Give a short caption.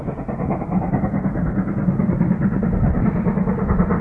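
GWR Manor class 4-6-0 steam locomotive No. 7812 Erlestoke Manor working hard up a steep bank in the distance, its exhaust beats growing steadily louder as it approaches.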